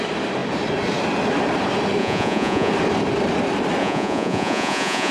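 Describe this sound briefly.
Freight train of covered hopper cars rolling past at close range: steady, loud noise of steel wheels on the rails.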